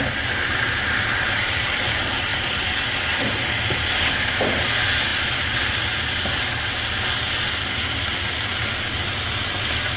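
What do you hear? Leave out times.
Raw mutton pieces sizzling steadily in curry spice paste in a frying pan, stirred with a wooden spatula that knocks against the pan a few times.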